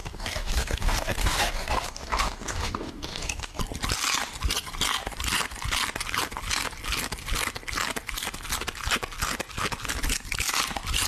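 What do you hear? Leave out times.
Border collie chewing and crunching raw food, a dense run of wet crunches and sharp clicks, including a whole egg eaten with its shell.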